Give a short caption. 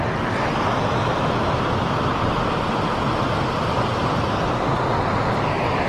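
Steady rush of a mountain creek's flowing water.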